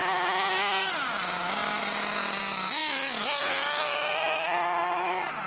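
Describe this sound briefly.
Radio-controlled car's motor whining.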